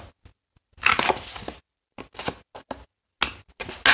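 Corner rounder punch crunching through paper: several sharp clicks, the loudest near the end, as it goes through two layers of card.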